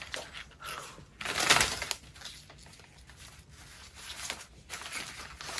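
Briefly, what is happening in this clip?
Flower stems and paper rustling and crinkling in irregular bursts as a bunch of baby's breath and rose stems is handled and sorted on a paper-covered table.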